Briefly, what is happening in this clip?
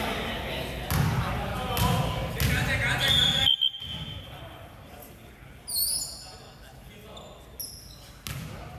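Basketball bouncing on a hardwood court with sneakers squeaking in short high-pitched chirps.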